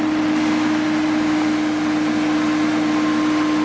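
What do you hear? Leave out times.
Four-wheel-drive farm tractor's diesel engine running hard under steady load as it drags a weight-transfer pulling sledge.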